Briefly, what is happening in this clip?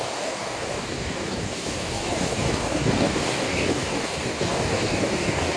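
Small ocean waves breaking and washing up a beach, a steady rush that swells and eases as each wave comes in.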